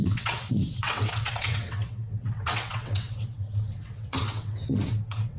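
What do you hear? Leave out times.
Glue stick rubbing along the edge of gold foil paper wrapped round a headband, in short irregular scrapes, with the foil crinkling and light handling taps. A low steady hum runs underneath.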